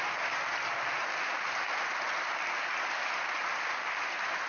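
Large audience applauding, a steady dense clapping that holds throughout.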